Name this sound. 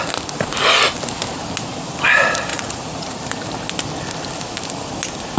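campfire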